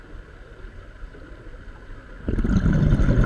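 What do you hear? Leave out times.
Water noise.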